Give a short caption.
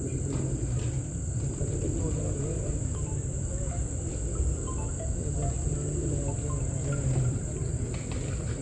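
Crickets trilling in a continuous high-pitched drone, over a low steady hum.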